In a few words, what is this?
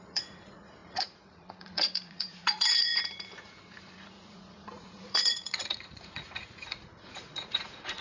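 air tool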